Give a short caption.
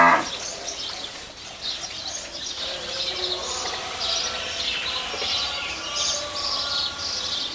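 Cattle mooing.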